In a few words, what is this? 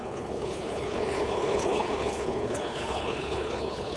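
vehicle engine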